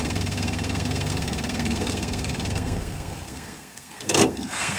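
A vehicle engine idling steadily, then switched off about two and a half seconds in, dying away over about a second. Near the end comes a short, loud noise, then a softer hiss.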